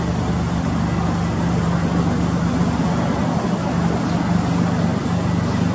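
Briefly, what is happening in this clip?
Suzuki Cappuccino's K6A three-cylinder turbo engine idling steadily through an aftermarket muffler.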